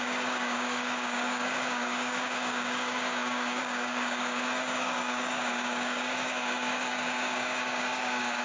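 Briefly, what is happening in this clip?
Britânia B1000 1200 W six-blade countertop blender running steadily, puréeing kiwi in water. Its motor holds a constant pitch throughout.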